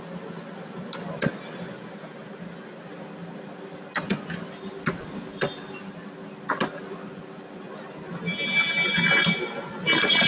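Computer keyboard keystrokes and mouse clicks: a handful of sharp single clicks, several in quick pairs, over a faint steady hum, then a denser flurry of clicks and rattling near the end.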